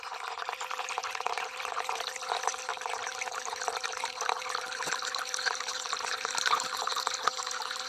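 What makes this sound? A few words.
water pump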